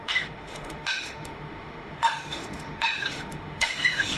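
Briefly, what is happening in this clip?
About a dozen irregular clinks and taps of a plate and utensil against a stainless-steel mixer-grinder jar as soft muskmelon chunks are scraped in, each with a brief metallic ring.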